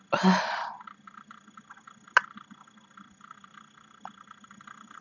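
A person's short, loud breath about half a second in, with a brief hum of voice, at the tail of a yawn. A single sharp click follows about two and a half seconds in, over faint chirping.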